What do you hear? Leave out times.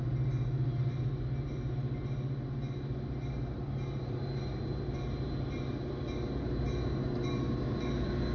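WeGo Star diesel commuter train with bilevel passenger cars rolling past, a loud, steady low drone of engine and wheels on rail.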